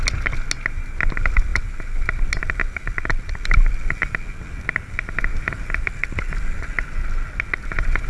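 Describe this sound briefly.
Mountain bike running fast down a rough dirt-and-gravel trail, heard through a camera fixed to the handlebars: a constant clatter of rattles and knocks as the bike and tyres go over stones and ruts, over a steady hiss.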